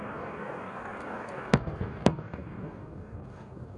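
Two sharp bangs of aerial firework shells bursting, about half a second apart, a little under two seconds in, over a steady background rush.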